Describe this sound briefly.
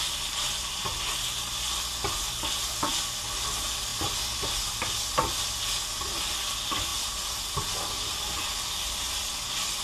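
Diced chicken and garlic sizzling steadily in a hot nonstick frying pan, with light, irregular scrapes and taps of a spatula as the pieces are stirred.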